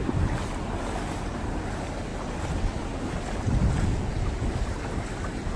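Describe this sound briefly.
Steady rush of floodwater from an overflowing lake, with wind buffeting the microphone.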